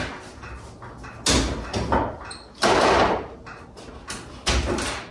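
A few irregular knocks and clatters of tools and parts being handled at a pickup truck's front end. The loudest two come about one and a half and two and a half seconds in, with lighter clunks between.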